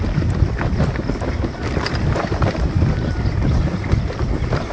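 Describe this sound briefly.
Wind buffeting the microphone over a steady low rumble, with frequent small rattling knocks as the bicycle rolls over a rough dirt road.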